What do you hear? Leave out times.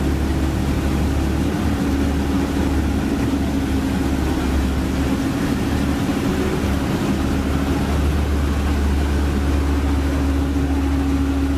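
Komatsu PC130F excavator's diesel engine running steadily with its hydraulic drone as it tracks through shallow river water, over the rush of water pouring down a weir.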